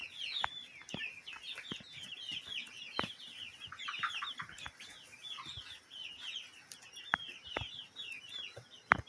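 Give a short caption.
A flock of brown hens keeps up a constant chorus of high chirping calls and clucks, with a few sharp clicks scattered through it.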